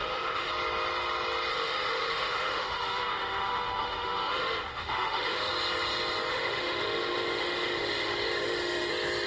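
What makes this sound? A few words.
steam whistle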